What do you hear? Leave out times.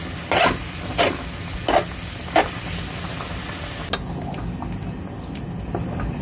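Instant ramen noodles boiling in a pan of water, with a steady bubbling.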